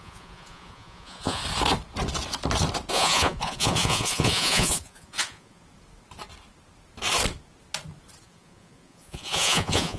Sound effects > Objects / House appliances
Paper Scissors
Cutting a piece of paper with scissors and dropping the pieces on a laminate floor. Recorded via Zoom H2n, mid/side mode, in a small room.